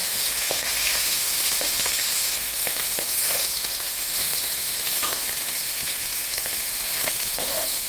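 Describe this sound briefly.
Fish pieces sizzling in hot oil in a metal wok, with a steel spatula clicking and scraping against the pan now and then as they are turned.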